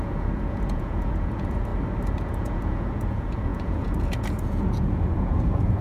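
Steady low rumble of a car driving along a road, heard from inside the cabin: engine and tyre noise, with a few faint clicks.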